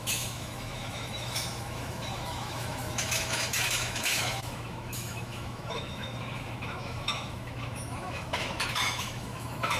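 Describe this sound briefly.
Scattered metallic clinks and clanks of gym weight plates and barbells, some single, some in quick clusters, over a steady low hum.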